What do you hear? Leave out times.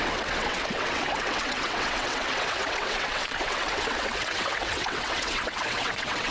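Steady rush of shallow water with the hooves of ridden donkeys splashing and clattering on stones, many small clicks over the running water.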